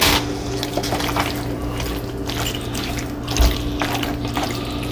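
A wooden spoon stirring sauced penne and shredded mozzarella in a nonstick skillet: irregular wet squishing and soft scrapes, with a sharp tap about a quarter second in, over a steady low hum.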